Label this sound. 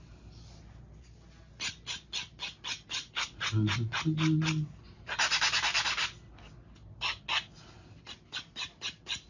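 nail buffer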